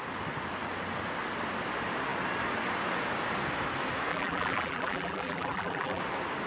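Street traffic noise with a motorcycle riding past. The engine and road noise swell to their loudest about halfway through, then ease off.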